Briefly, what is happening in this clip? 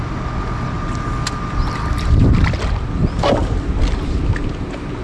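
Small fishing boat on a river.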